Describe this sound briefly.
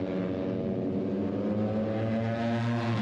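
MotoGP racing motorcycle engines at high revs during free practice.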